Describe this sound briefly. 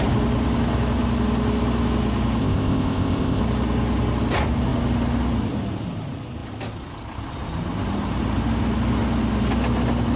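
Heil 5000 rear-loading garbage truck at work: a cart banging and clattering on the hopper's cart tipper.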